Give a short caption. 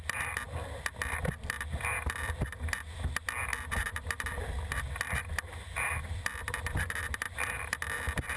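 Water rushing and splashing along the hull of a Cherub sailing dinghy running fast downwind, with heavy wind buffeting on the microphone.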